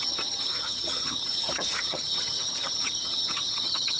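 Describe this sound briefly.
Night insects trilling steadily in two high, continuous tones.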